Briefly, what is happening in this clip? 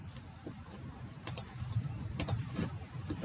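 Computer keyboard typing, faint: scattered single keystroke clicks.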